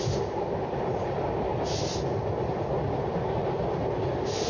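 Historic 1920s Berlin U-Bahn A1 train in motion on an elevated line, heard from inside the car: a loud, steady rumble of wheels on rails, with a brief high hiss about every two seconds.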